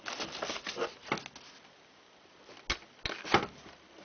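Handling noise: rustling of newspaper and a hand brushing the TV's plastic front panel, followed by a few sharp clicks about three seconds in, the last one the loudest.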